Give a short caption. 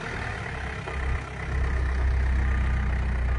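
A heavy vehicle engine running at low revs, its low rumble swelling and easing off several times.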